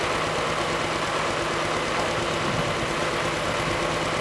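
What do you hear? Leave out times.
1955 Allis-Chalmers WD-45's six-cylinder diesel engine idling steadily.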